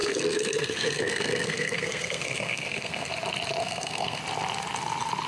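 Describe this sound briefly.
Just-boiled water poured into a container to brew rosehip tea, the filling note rising steadily in pitch as the container fills.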